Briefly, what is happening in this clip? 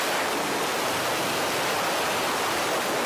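Freefall wind buffeting the camera microphone during a tandem skydive: a loud, steady rush.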